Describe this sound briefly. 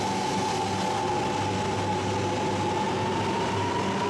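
E3 series Tsubasa Shinkansen pulling out along the platform. Its motors give a whine that rises steadily in pitch as the train gathers speed, over the steady rush of the cars rolling past.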